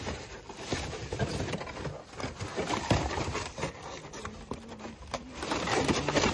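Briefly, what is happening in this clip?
Plastic trash bags and flattened cardboard boxes being shifted and rummaged through inside a metal dumpster: irregular rustling, crinkling and scraping.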